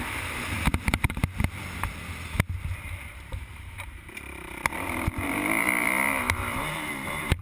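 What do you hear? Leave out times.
Motocross bike engine heard from the rider's helmet, revving up and down as it accelerates and backs off.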